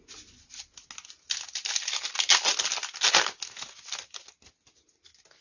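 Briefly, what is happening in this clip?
A trading-card pack's plastic wrapper being torn open and crinkled.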